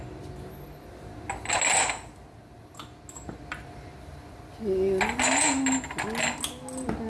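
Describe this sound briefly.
Glass cupping cups clinking as they are handled and set on the skin for fire cupping.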